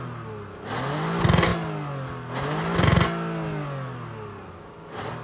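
2020 Toyota Avalon Limited's stock exhaust, heard close at the tailpipe as the parked car is free-revved. Two quick revs each climb sharply and fall back toward idle, followed by a smaller blip near the end.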